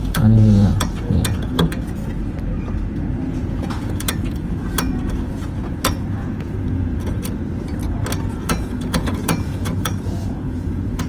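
Irregular small clicks and taps of plastic and metal parts inside a laser printer as fingers work at its spring contacts, over a low steady hum.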